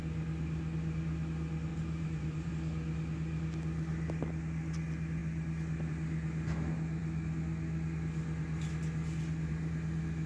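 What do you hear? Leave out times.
Steady, even drone of a running engine or motor, low and unchanging in pitch, with a few faint clicks.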